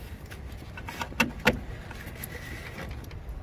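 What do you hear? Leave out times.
A ratcheting wrench working bolts on a Toyota ABS actuator: a handful of sharp, scattered metallic clicks and clinks over a faint low rumble.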